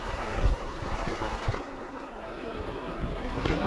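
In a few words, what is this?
river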